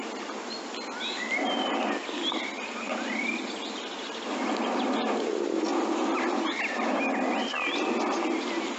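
Small songbirds chirping with short rising and falling calls, over several bursts of close rustling as a caught perch is handled and unhooked.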